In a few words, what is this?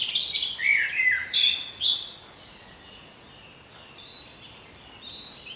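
songbird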